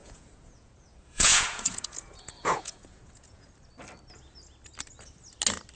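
A single shot from a Chiappa Little Badger, a small-calibre break-action rifle, about a second in. A few light clicks of handling follow, then a sharp metallic crack near the end as the action is worked.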